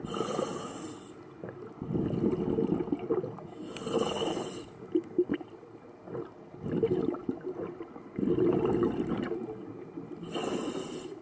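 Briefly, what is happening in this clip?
A scuba diver breathing through a regulator underwater, picked up through a camera housing.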